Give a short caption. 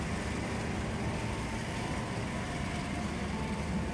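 Diesel-electric locomotive engine running under power as it pulls a passenger train away from the platform.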